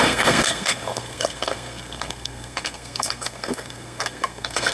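Scattered light clicks and taps of plastic toys being handled, a few sharper ones in the first second and another cluster near the end.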